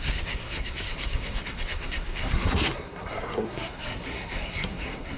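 Baitcasting reel being cranked, a rapid run of fine clicking from the turning handle and gears. A louder, brief rustling burst comes about two and a half seconds in.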